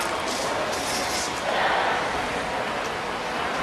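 Steady indoor room noise of a shopping mall, with a few short high hisses in the first second and a half and a slightly louder swell about two seconds in.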